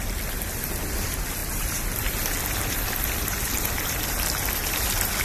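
Fish mixture frying in a pan over a gas-bottle burner: a steady sizzle with faint crackles.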